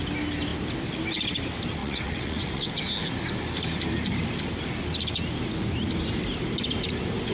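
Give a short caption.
Several birds chirping and calling, many short high notes and trills overlapping, over a low hum that comes and goes.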